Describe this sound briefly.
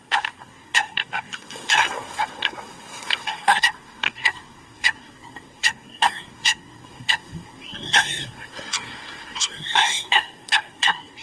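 Eurasian coots calling: fast runs of short, sharp, honking calls, several overlapping, some sweeping upward in pitch. These are the calls of rival, competing coots, used as a trapping lure.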